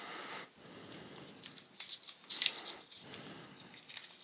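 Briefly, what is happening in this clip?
Pocket-knife blade slitting open a small paper envelope: faint, short scraping and tearing sounds a few times.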